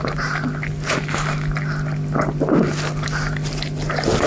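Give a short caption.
Mother chihuahua licking and chewing at her newborn puppy, wet smacking and nibbling sounds mixed with the rustle of gloved hands rubbing the pup. A steady low hum sits underneath.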